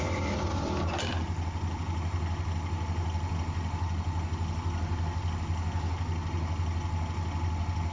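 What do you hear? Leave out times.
A Sunnen honing machine's motor runs steadily with a low hum.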